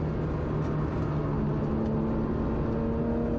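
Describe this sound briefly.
Porsche 996 GT3 RS's naturally aspirated 3.6-litre flat-six heard from inside the cabin under hard acceleration, its note climbing and stepping down with each upshift.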